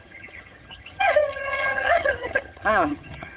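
A long, high wailing cry about halfway through, holding one pitch for about a second before bending up at the end.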